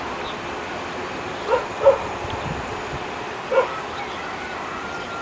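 An animal, dog-like by its calls, calling three times in short pitched calls over a steady background.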